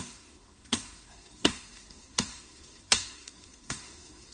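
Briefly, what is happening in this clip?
Fiskars hatchet chopping through a flexible green stick.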